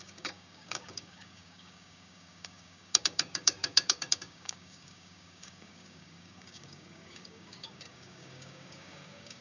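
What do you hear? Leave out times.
Steel drum-brake parts being handled and fitted on a heavy truck's wheel end, metal on metal.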